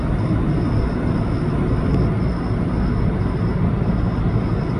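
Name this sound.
ambient noise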